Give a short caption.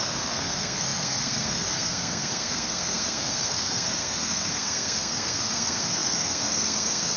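Insect chorus.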